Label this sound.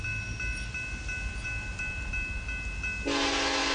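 train horn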